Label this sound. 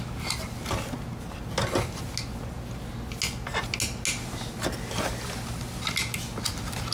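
printer parts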